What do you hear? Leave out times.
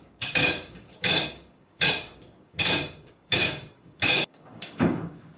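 A hoist lowering a cut-off car roof on its chain, with rapid metallic ratchet clicking and chain rattle.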